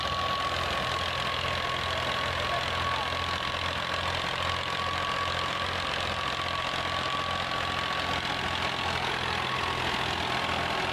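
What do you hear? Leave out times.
Fiat 480 tractor's three-cylinder diesel engine running steadily under load, belt-driving a threshing machine as it is fed sheaves. The engine's low pulse runs under the thresher's dense whir and a steady high whine that wavers slightly.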